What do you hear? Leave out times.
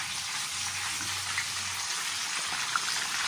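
A whole boiled pig's head deep-frying in a wok of hot oil: a steady sizzle with scattered small pops and crackles as the skin crisps.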